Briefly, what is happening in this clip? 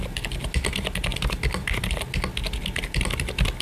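Steady fast typing on a custom mechanical keyboard fitted with Aliaz 100g silent tactile switches lubed with Krytox, Dolch PBT keycaps, in an acrylic sandwich case. A dense run of key clicks.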